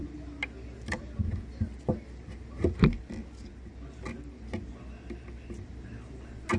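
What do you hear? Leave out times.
Clear slime squeezed and poked by fingers, making irregular sharp clicks and pops over a low steady hum.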